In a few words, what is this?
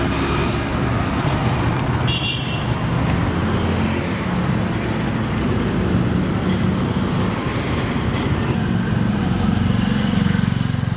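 traffic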